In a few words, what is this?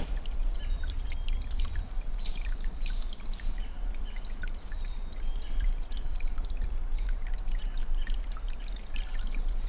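turkey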